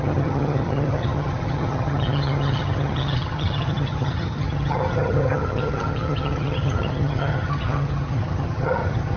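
An animal's drawn-out pitched call about halfway through, followed by two short calls near the end, over a steady low hum.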